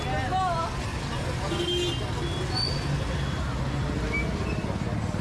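Street traffic: motorcycle and tricycle engines running in a steady low rumble, with people talking in the street.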